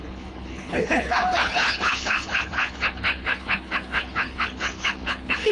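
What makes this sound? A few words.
laughter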